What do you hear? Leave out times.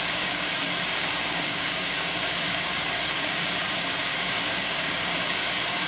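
Ninja countertop blender running its automatic smoothie program on a spinach, avocado and frozen-fruit smoothie.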